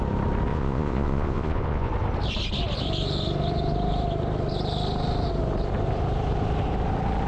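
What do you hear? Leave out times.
Racing kart engine running hard, heard from the driver's seat, its pitch rising and falling with throttle as the kart laps the circuit.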